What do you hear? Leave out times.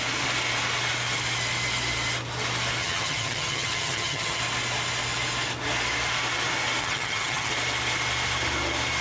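LEGO Technic 42100 Liebherr R 9800 excavator's electric Control+ motors and plastic gear trains whirring as it drives on its tracks and moves its arm.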